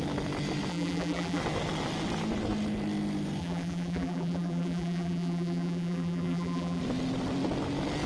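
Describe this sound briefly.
Motorcycle engine running under way at cruising speed, its pitch falling and rising again a few times as the throttle changes, with a steady rush of wind and road noise.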